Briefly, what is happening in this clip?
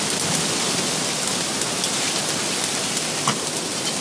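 Food sizzling in a frying pan, with sharp clicks and scrapes of a cooking utensil against the pan.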